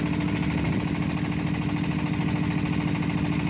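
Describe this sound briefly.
A small engine running steadily at an even speed.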